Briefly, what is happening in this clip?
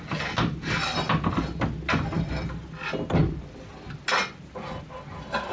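1960s Dayton 1/3 HP, 1725 RPM electric motor driving a 1950s Craftsman King Seeley lathe through a V-belt and step pulley.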